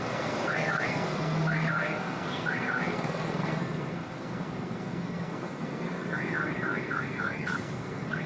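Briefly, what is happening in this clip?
Car alarm sounding over steady city traffic. It gives five slow rising-and-falling whoops.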